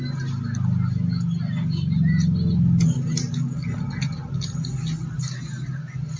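A motor engine running with a steady low hum, louder from about one to three seconds in and then dropping back, with a few light clicks of a spoon on a plastic plate.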